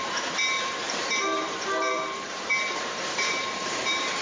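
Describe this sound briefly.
A train passing while its locomotive air horn sounds a chord.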